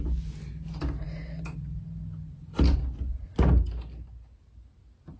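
A door thudding twice, two sharp knocks less than a second apart about two and a half seconds in, after a low rumble.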